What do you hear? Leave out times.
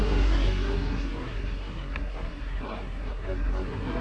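Two cars passing by on the road, each swelling up and fading away.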